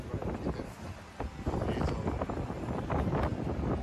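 Wind buffeting an outdoor microphone over street noise, with indistinct voices.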